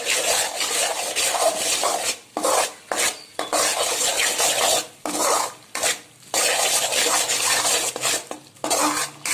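Steel spoon scraping and stirring wheat flour through hot oil and ghee in a metal kadai, the batter sizzling as it roasts. The strokes come in runs broken by brief pauses.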